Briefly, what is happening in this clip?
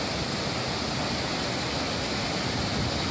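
Floodwater pouring over a weir and spillway, a steady, dense rushing of water.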